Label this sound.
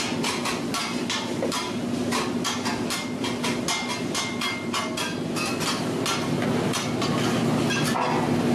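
spatula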